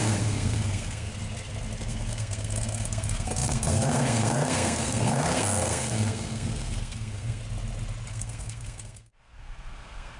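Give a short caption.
GM 502 cubic-inch big-block V8 crate engine with a Holley four-barrel carburetor, in a 1971 Chevrolet Chevelle.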